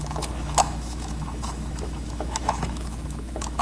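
Scattered light plastic clicks and taps from a DJI Mavic 2 Zoom drone being handled as its folding arms are swung open, over a faint steady low hum.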